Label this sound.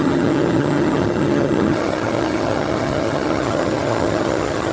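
machine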